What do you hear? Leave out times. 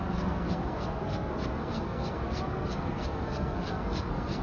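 Peregrine falcons calling at the nest.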